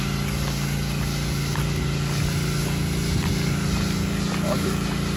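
A steady low mechanical hum, with a few faint footsteps on a concrete sidewalk.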